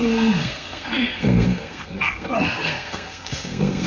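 A foaling mare groaning in a series of short calls as she strains to deliver her foal; the first falls in pitch and the loudest comes just under one and a half seconds in.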